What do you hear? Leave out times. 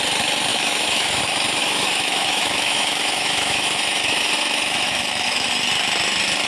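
Corded electric demolition hammer (jackhammer) breaking up a concrete floor slab, its chisel bit hammering rapidly and continuously.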